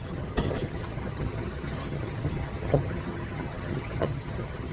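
Three light clinks of a metal utensil against a stainless sauté pan as cabbage is stirred, over a low steady hum.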